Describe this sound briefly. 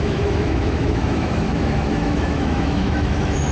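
Steady street traffic rumble with people talking nearby.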